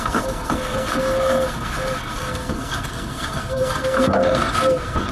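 Wet melamine sponge (magic eraser) rubbed over a glossy plastic car grille, squeaking in short, even-pitched notes with the strokes. A louder bump comes about four seconds in.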